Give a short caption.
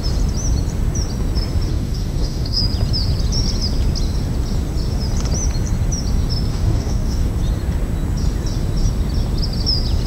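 Small birds chirping irregularly over a low, steady outdoor rumble.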